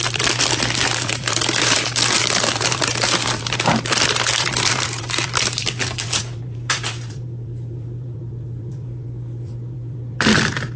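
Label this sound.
candy wrapper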